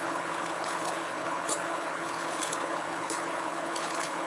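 A spatula and ladle stirring hot milk in a stainless steel pot, with a few sharp clicks and soft scrapes of the utensil against the metal over a steady background hum.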